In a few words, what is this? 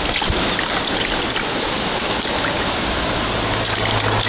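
water splashing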